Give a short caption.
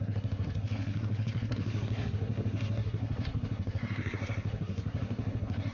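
An engine running steadily at an even speed, with scattered clicks and knocks over it.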